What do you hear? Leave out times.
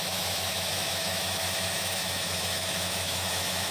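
Kubota rice combine harvester running steadily under load while cutting and threshing rice, a constant low engine hum over a broad mechanical drone. It grows slightly louder as the machine draws nearer.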